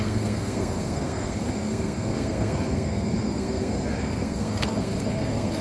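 Steady low hum of supermarket background noise beside refrigerated produce cases, with a couple of faint clicks near the end.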